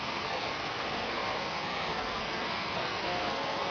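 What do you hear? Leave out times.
Jog Falls on the Sharavathi River: a steady, unbroken rush of water plunging down the cliff into the gorge below.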